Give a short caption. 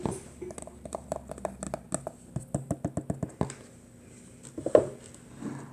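Hands handling a cardboard iPhone box.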